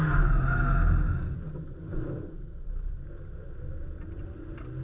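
Honda S2000's tyres squealing in a spin, with a heavy low rumble. Both fade out about one and a half seconds in, leaving the car's engine running quieter, with a few light ticks.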